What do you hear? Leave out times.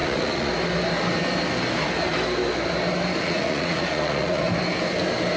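Bissell PowerClean Slim Pet corded stick vacuum running with its brush roll spinning as it is pushed over carpet.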